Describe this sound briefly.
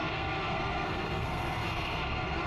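Helicopter running on its landing pad: a steady engine and rotor drone that holds even and unbroken.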